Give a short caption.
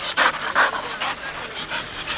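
A young golden retriever panting as it runs during fetch, alongside a person's voice in short bursts.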